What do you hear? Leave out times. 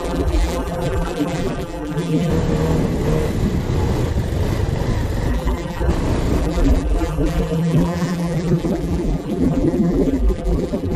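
Motorcycle engine and road traffic running steadily, a dense low rumble with the engine pitch shifting briefly a couple of times.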